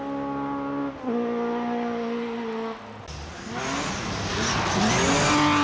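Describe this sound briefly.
Rally car engines at high revs passing at speed on a gravel stage, the pitch dropping and climbing again and again through gear changes and lifts. The engine sound swells and fades several times, with a few short sharp cracks.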